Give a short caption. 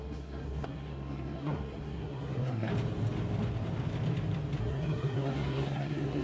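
Skid steer loader's engine running with shifting revs as its bucket scrapes manure off a concrete barn floor, with a few sharp clanks of the bucket.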